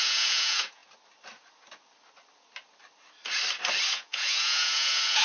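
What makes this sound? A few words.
power drill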